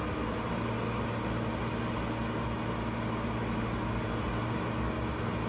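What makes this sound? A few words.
boat hoist engine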